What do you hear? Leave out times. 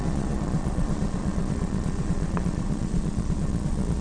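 A steady low hum with a few faint clicks.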